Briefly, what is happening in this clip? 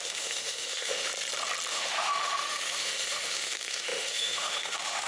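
Food frying in a hot pan with a steady sizzle while it is stirred.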